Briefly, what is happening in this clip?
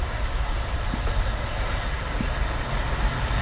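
Steam locomotive running slowly towards the listener: a loud, steady low rumble with no clear chuff beat.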